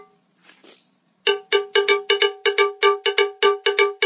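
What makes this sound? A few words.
percussion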